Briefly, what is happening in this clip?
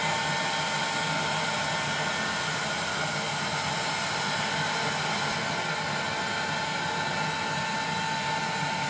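Electric heat gun running steadily on its 1200-watt high setting, a blowing rush with a steady whine, as it heats the face of a CRT to work the air pockets out of its cataracted bonding layer.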